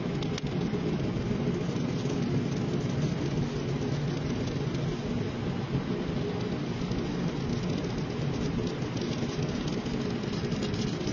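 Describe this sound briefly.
TIG welding arc on thin stainless steel sheet, hissing steadily as filler rod is fed in, over a steady low machine drone like a running engine.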